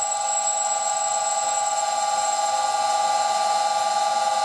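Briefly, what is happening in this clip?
Old Karger lathe running at its top speed of 600 RPM with a steady high-pitched whine and a slight vibration, which the owner hopes a new belt will cure.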